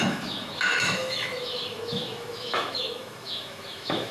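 Hand whisk knocking and scraping in a plastic mixing bowl while mixing pancake batter, with four sharp knocks against the bowl. Short high chirps repeat throughout.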